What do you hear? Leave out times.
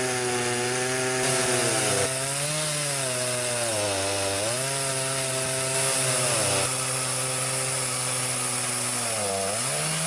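Stihl MS 360 two-stroke chainsaw (about 62 cc, 20-inch bar) running under load while ripping a log lengthwise in an Alaskan MkIII chainsaw mill. The engine pitch sags and recovers several times as the chain loads up in the wide cut, a saw the owner finds too small for milling.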